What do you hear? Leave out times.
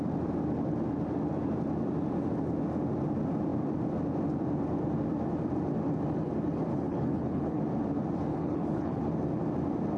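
Steady cabin noise of a Boeing 737-800 in flight: its CFM56-7B turbofan engines and the rush of air over the fuselage, heard from inside the passenger cabin, loud and unchanging.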